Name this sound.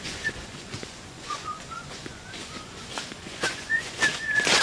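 footsteps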